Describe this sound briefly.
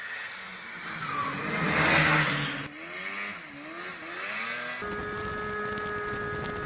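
Old Arctic Cat Phazer snowmobile engine running steadily at idle, its pitch wavering a little; this is its first run in about a year.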